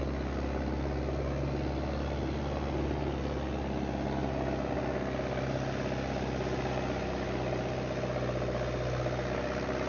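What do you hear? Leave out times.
Sonalika DI 750 tractor's diesel engine running steadily under heavy load, holding an even pitch as it pulls a disc harrow through ploughed soil.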